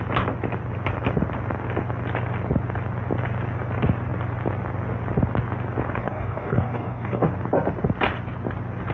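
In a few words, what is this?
soundtrack crackle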